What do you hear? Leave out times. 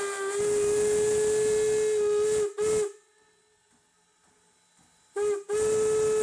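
Norfolk and Western #475's steam whistle blowing a series of long and short blasts at one steady pitch, opening with a loud hiss of steam.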